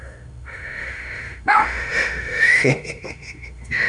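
Puppies yipping and barking as they play-fight, a series of short high calls with the loudest about one and a half seconds in.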